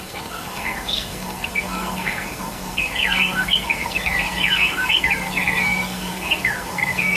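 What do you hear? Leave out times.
Small birds chirping and twittering, many short high calls and quick down-slurred notes overlapping continuously.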